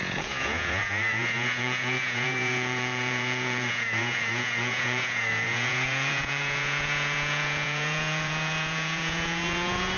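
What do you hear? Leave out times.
Small two-stroke brush cutter engine running. It is brought up from idle in steps to high speed and held there.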